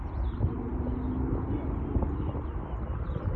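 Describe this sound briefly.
Wind rumbling on the microphone, with birds calling throughout in short high chirps and harsher calls, among them hadeda ibises.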